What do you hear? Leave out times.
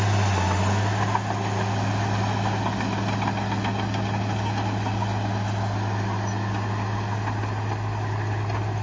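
Crawler bulldozer's diesel engine running steadily under load as it pushes soil, a deep, even drone.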